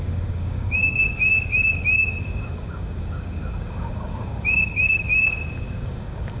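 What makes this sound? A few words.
songbird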